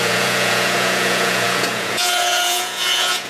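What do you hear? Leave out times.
Craftsman 12-inch radial arm saw with a dado blade running with a steady motor hum.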